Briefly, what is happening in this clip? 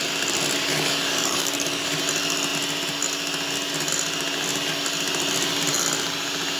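Electric hand mixer switching on and running steadily at a constant speed, its wire beaters whisking cake batter in a glass bowl.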